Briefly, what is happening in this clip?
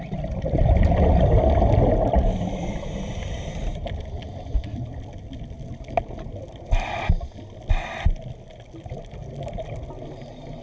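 A scuba diver's exhaled breath bubbling out of the regulator, heard underwater.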